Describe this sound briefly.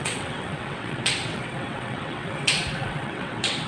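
Grooming scissors snipping dog fur.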